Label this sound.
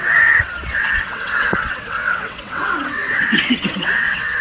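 crow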